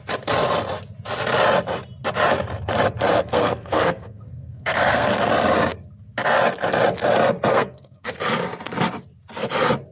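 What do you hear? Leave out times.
A metal spoon scraping thick frost off the inside of a freezer, in many short, irregular strokes with brief pauses and a few longer passes.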